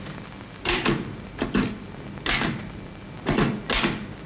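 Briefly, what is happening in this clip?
Manual typewriter being typed slowly, one key at a time, by someone trying it for the first time. There are about ten separate clacks at uneven spacing, a few of them in quick pairs.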